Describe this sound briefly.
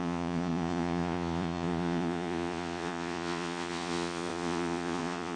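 A pack of street stock race cars running laps on a dirt oval, many engines sounding at once, their pitches rising and falling as the cars go through the turns.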